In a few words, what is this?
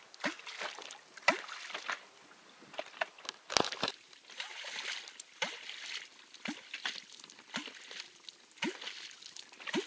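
kvok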